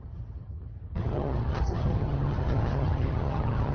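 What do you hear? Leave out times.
Busy city street ambience under an elevated rail line.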